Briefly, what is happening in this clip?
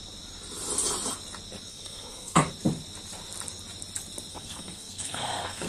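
Crickets trilling steadily in the background. Over them come intermittent close eating sounds: chewing and lip smacks as rice and chicken are eaten by hand.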